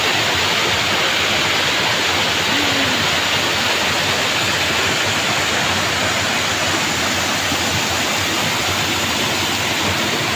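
Tiered waterfall cascading over rocks into a pool: a steady, unbroken rush of falling and flowing water.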